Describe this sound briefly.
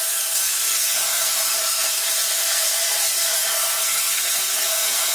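Wet blasting (vapor honing) cabinet running: the blast gun gives a loud, steady hiss as it sprays water-and-abrasive slurry onto a machined aluminium part, with a steady hum under it.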